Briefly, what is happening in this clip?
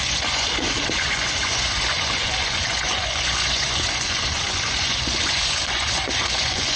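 Spiders frying in hot oil in a small wok, a steady sizzle.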